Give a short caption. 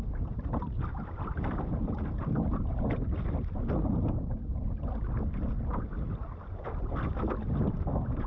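Wind buffeting the microphone over water sloshing and splashing against the hull of an outrigger canoe on choppy sea.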